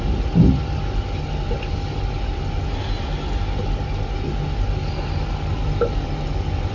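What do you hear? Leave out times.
Steady trickle of water circulating in an aquarium, with a constant hum and low rumble underneath.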